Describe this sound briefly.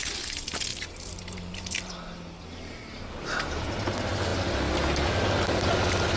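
Water from a hand-operated pitcher pump pouring and splashing into a bucket as the handle is worked.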